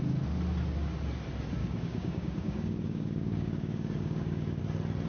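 Motor vehicle engines running steadily in passing street traffic. A deeper engine note joins for about a second near the start.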